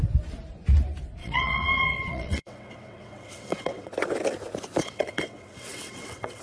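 Domestic cat meowing: one clear meow about one and a half seconds in, after a few low thumps. Fainter small clicks and rustles follow.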